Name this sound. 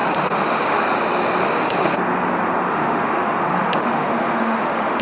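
ambient noise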